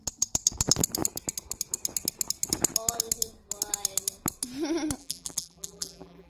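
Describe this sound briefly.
A rapid run of sharp clicks and rattles as a small plastic object is fingered and turned in the hands inside a cardboard box.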